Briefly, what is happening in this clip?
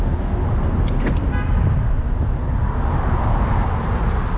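Road traffic heard from a moving bicycle: cars pass in the adjacent lanes, their tyre and engine noise swelling up and fading several times, over a steady low rumble of wind on the microphone.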